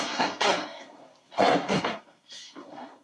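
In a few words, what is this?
knocking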